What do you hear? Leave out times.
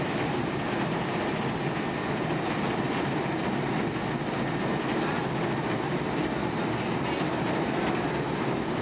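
Workboat's diesel engine running with a steady, unchanging rumble as the boat moves slowly past.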